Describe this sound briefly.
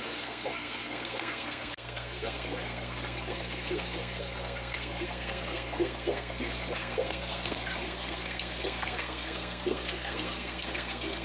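Aquarium water trickling and bubbling in a small tank room, with small splashy blips throughout.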